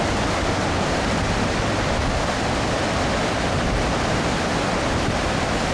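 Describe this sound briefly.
Steady rush of the Coginchaug River in flood, swollen with snowmelt and heavy rain, its fast brown water pouring over rapids.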